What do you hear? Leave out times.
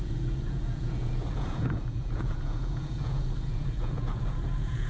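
Motorcycle engine running steadily while riding, a low rumble with road and wind noise.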